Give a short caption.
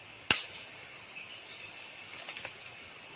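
Machete chopping into a standing bamboo culm.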